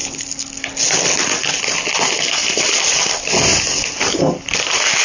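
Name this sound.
plastic packaging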